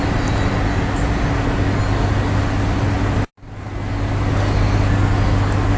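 Steady background noise of the recording, a low hum with hiss over it, which cuts out to silence for an instant about three seconds in and fades back up.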